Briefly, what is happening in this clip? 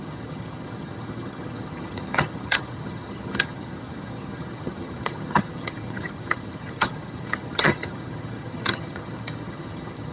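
Light, irregular clicks and taps of beehive frames and hive parts being handled, about fifteen scattered sharp knocks over a faint steady low hum.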